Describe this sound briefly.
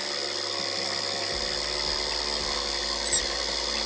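Hand tractor (kuliglig) engine running steadily as it works a flooded rice paddy, its pitch wavering up and down with the load.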